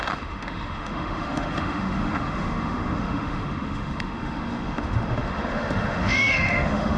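Ginger tabby cat gives one short meow about six seconds in while being stroked.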